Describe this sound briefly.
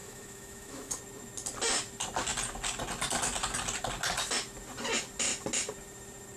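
Typing on a computer keyboard.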